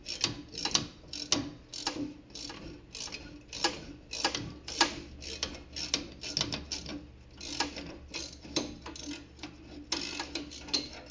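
Hand ratchet clicking in quick, uneven strokes as it turns a rusted exhaust manifold-to-pipe flange bolt.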